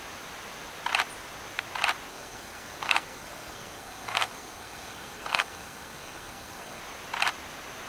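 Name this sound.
camera shutter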